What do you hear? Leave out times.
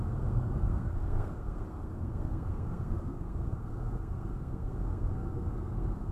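Car driving on a village road, heard from inside the cabin: a steady low engine and tyre rumble, with a few brief knocks along the way.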